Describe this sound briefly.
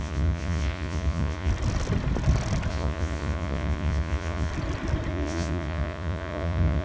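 Wind buffeting a phone's microphone while riding along a road, a steady low rumble mixed with tyre noise on the asphalt.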